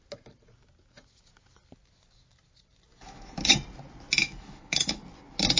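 A few faint clicks, then from about three seconds in a run of sharp clicks, roughly one every half second or so, from a screwdriver driving down the CPU cooler's mounting screws on the motherboard.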